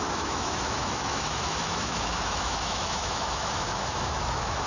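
Beer poured over chicken wings drips into the hot, nearly dry water pan of an upright charcoal smoker and sizzles with a steady hiss.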